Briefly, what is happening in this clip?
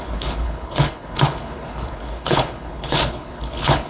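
Kitchen knife slicing thin spring onions on a wooden cutting board.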